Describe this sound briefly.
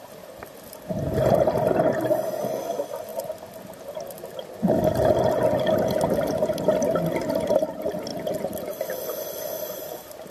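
Scuba regulator breathing heard underwater.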